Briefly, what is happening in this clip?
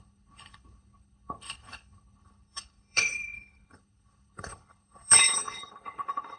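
Hammer and cold chisel splitting a steel bearing cup and prying it out of an aluminium diff screw adjuster: irregular sharp metallic knocks and clinks over a faint low hum.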